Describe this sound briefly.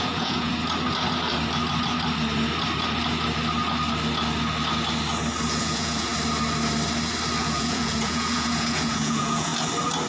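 Large hydraulic excavators' diesel engines running steadily under load while digging and loading, with rock knocking and clattering as it is scooped and dumped.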